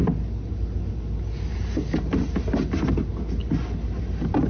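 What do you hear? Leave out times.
Irregular plastic knocks, clicks and rubbing as a ride-on toy car's hard plastic windshield is pressed and worked against the body. Its pegs are slightly wider than the holes they are being forced into.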